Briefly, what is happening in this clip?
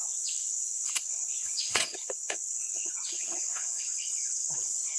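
Steady, high-pitched chorus of rainforest insects, with scattered light clicks and knocks from handling tools and wood.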